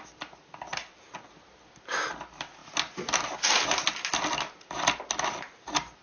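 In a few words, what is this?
light stand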